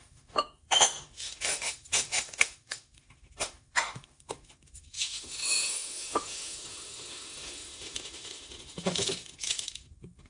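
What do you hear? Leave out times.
Glass canister jars being handled and filled.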